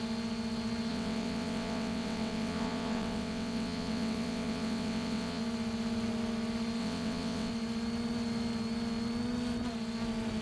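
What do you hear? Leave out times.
Multirotor drone's motors and propellers humming steadily, picked up by the onboard camera.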